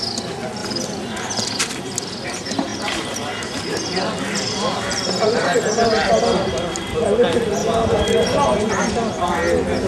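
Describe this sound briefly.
Footsteps on stone paving.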